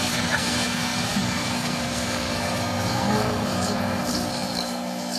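Experimental musique concrète collage of found sound: a dense, steady wash of noise with several layered hum tones, thinning slightly at the bottom near the end.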